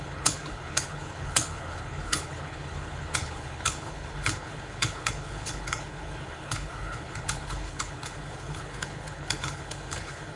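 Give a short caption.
Hot-air rework gun blowing steadily.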